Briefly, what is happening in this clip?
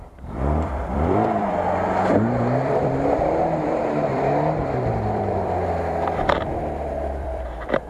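Lada Niva 4x4 engine revving hard under load in mud, the revs rising and falling in two long spells with a lull between.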